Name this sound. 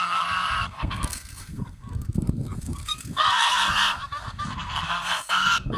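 goose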